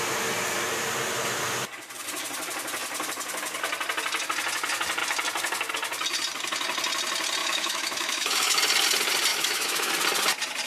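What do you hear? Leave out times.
Kitchen work sounds.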